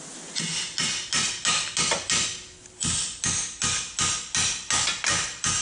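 Claw hammer striking a car's steel steering knuckle in a run of sharp metallic blows, about three a second with a short break near two and a half seconds in, knocking the lower ball joint loose.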